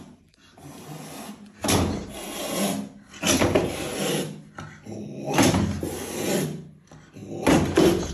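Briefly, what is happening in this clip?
Angry cat hissing and struggling inside a plastic pet carrier while a thick protective glove grips it. There are about six harsh, rasping bursts, with scraping and rubbing against the plastic.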